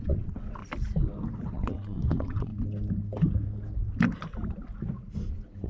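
Motorboat running with a steady low engine hum over a wash of water and wind noise, broken by scattered short knocks.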